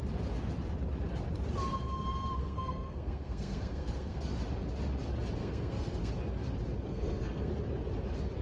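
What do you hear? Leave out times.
Narrow-gauge train carriage running along the track, heard from aboard: a steady rumble with light clattering of the wheels on the rails.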